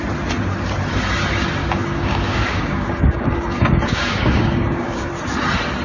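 Steady outdoor background noise with a faint, even hum, and a few soft knocks about three and three and a half seconds in as a power cable and plug are handled.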